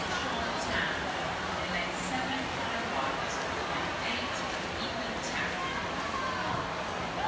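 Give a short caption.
Swim-meet spectators in an indoor pool hall shouting and cheering a race, a steady dense wash of many voices with a few long drawn-out shouts.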